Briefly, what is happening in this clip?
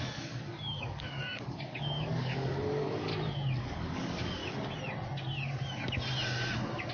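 Small birds chirping.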